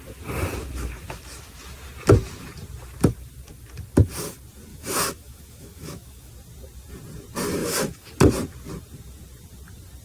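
Handling noise close to the microphone: short bouts of rustling and rubbing with a few sharp taps or knocks. The two loudest knocks come about two seconds in and near the end.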